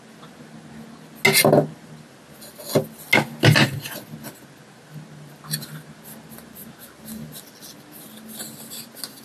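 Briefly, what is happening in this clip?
Paintbrush stroking and dabbing paint onto a wooden machete handle: irregular short brushing scrapes and soft taps, a few louder ones as the machete is turned and handled.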